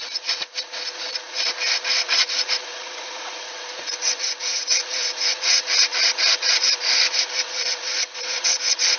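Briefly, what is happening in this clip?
Wood lathe running with a steady hum while a hand-held gouge cuts into a spinning wooden blank, hollowing its face.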